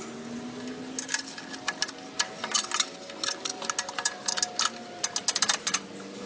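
Sharp metal clicks and scrapes in irregular clusters as a screwdriver pries at the side cover of a Predator small-engine crankcase, over a steady mechanical hum.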